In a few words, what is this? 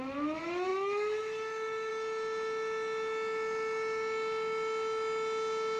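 siren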